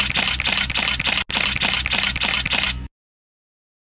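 Rapid camera-shutter clicks, about five a second, over a low steady drone; they cut off suddenly about three seconds in, leaving silence.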